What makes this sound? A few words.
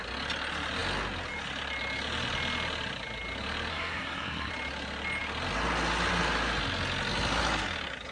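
forklift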